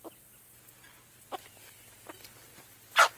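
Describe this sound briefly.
Bantam chickens clucking in short, scattered calls.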